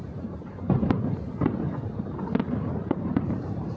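Fireworks show bursting: a string of about six booms and sharp cracks, starting about half a second in, each trailing off in a low rumble.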